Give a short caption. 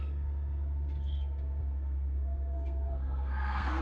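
Tata Intra V20 pickup's 1199 cc engine running with a steady low drone as the truck is driven.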